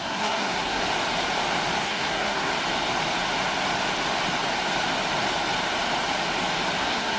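A small waterfall cascading down a rock face into a shallow pool: a steady rushing of water.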